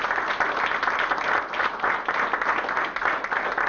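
A small group of people applauding: dense, steady hand clapping.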